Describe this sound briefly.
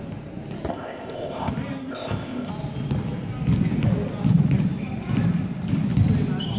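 Basketball bouncing on a wooden gym floor during play, with players' voices calling out, all echoing in a large indoor hall.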